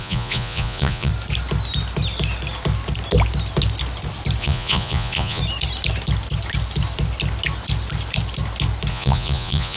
Soundscapes > Nature
Spring water drumming